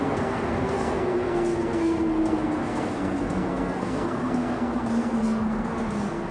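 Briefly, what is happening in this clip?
Montreal Metro Azur (MPM-10) rubber-tyred train heard from inside the car, running between stations with a steady rumble and the whine of its traction motors.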